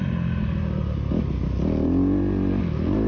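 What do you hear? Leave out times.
Dirt bike engine, heard from on board, revving up and falling back over and over as the rider works the throttle and gears around a motocross track.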